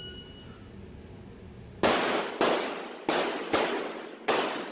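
A shot-timer start beep, then six 9mm pistol shots from a Glock 34 fired in three quick pairs about a second apart, each shot ringing off the walls of an indoor range.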